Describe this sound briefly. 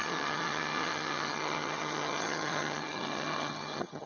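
Tempstar central air conditioner condensing unit running loud, its compressor and condenser fan giving a steady hum and whir just after start-up on a newly replaced contactor.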